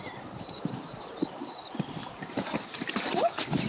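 Hoofbeats of a Fjord horse cantering on a sand arena, growing much louder and closer in the second half.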